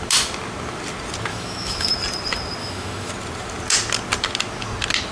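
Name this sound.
plastic case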